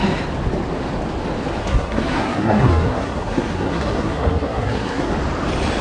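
Steady wind rumbling on the microphone over the wash of ocean surf against rocks.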